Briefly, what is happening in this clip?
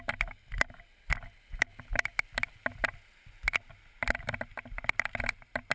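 Mountain bike rolling fast down a loose rocky gravel track: a constant rushing noise with rapid rattling and clattering of tyres, chain and frame over the stones.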